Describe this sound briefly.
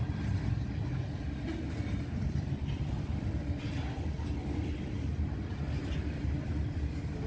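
Freight train of Herzog ballast cars rolling past close by: a steady low rumble of steel wheels on rail, with scattered clicks and clanks throughout.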